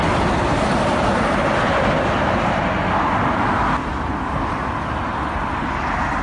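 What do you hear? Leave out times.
Road traffic passing: lorries and cars going by one after another, the noise swelling and fading with each vehicle.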